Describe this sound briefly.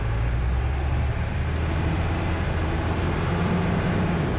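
MAN Lion's City GL articulated bus's diesel engine running, heard from outside the bus.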